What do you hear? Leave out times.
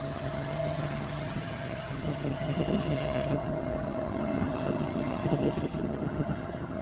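Citilink Airbus A320-family jet on final approach passing low: a steady engine whine that slowly falls in pitch over a deep rumble, growing gradually louder.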